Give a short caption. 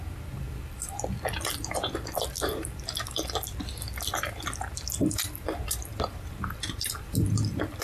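Close-miked chewing of leafy vegetable soup eaten by hand, with many small mouth clicks and smacks throughout.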